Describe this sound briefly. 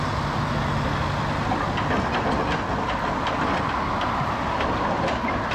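Doosan 300 excavator's diesel engine working steadily while its bucket loads soil and stones into a Scania dump truck's steel body, with scattered knocks and clatter, over a steady rush of passing road traffic.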